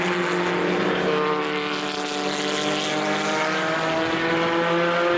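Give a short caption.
Several historic single-seater formula racing cars accelerating hard, their engine notes climbing in pitch and dropping back at each upshift, with more than one car heard at once as they follow each other.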